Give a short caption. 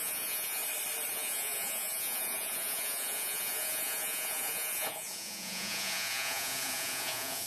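Plasma torch of a CNC pipe cutting machine hissing steadily as it cuts through square steel tube.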